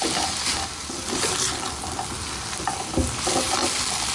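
Frozen green peas, carrots and onion sizzling in butter in a frying pan, stirred with a silicone spatula that scrapes across the pan.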